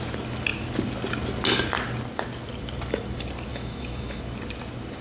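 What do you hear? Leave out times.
Eating at a table: chewing, and wooden chopsticks tapping and clicking on ceramic bowls and plates in scattered short knocks.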